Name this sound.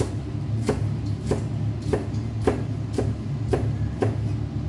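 kitchen knife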